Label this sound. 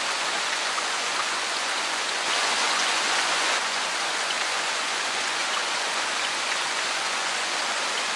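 rain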